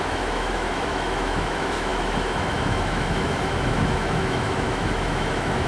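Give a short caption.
Stationary Northern passenger train idling at the platform, waiting to depart: a steady engine hum under the station's background noise.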